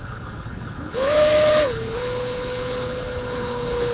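Electric motor and propeller of a fast RC foamboard plane overhead: about a second in, a short throttle burst sends the whine sharply up in pitch with a rush of air. It then drops back to a lower, steady whine at part throttle, sagging slightly in pitch.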